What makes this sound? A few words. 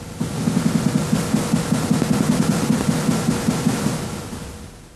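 pen on paper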